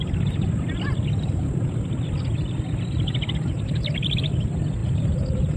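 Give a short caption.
Outdoor river ambience: a steady low rumble with scattered short high chirps and a constant thin high hiss.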